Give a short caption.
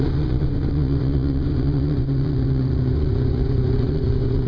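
Motorcycle engine running under way at a steady speed, its pitch slowly rising and falling through the bends, with steady wind rush over the microphone.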